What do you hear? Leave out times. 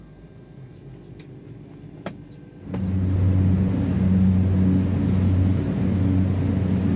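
Cabin noise of a Cessna 406 Caravan II twin turboprop.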